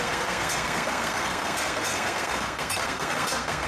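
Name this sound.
percussion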